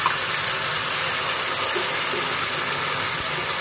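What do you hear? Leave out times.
Ground tomato sizzling steadily in hot oil as it is stirred into fried onions in a stainless steel pan.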